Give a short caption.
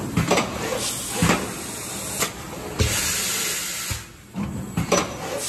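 Plastic lid thermoforming machine running: a series of sharp metallic clacks from its moving forming and cutting parts.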